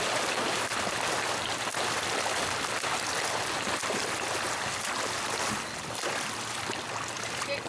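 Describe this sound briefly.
Swimmers splashing through freestyle laps in a pool: a steady wash of churning water.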